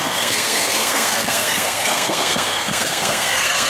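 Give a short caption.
Radio-controlled model buggies racing around the track, their motors and tyres making a steady mixed noise, with a few short sharp knocks.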